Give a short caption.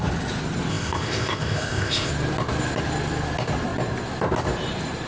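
A heavy curved butcher's cleaver chopping through goat ribs onto a wooden log chopping block: about a dozen sharp chops at an uneven pace, some coming in quick pairs.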